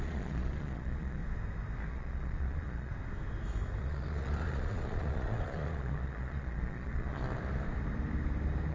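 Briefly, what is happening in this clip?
Steady low rumble of outdoor background noise picked up by a small action-camera microphone.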